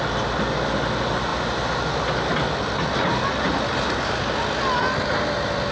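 Engine of heavy machinery running steadily, with a couple of sharp knocks about two and three seconds in and a few short chirps.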